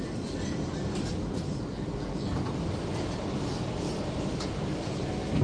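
R160B subway car with Siemens propulsion running at speed, heard from inside: a steady rumble of wheels on rail with scattered clicks, and one louder knock about five and a half seconds in.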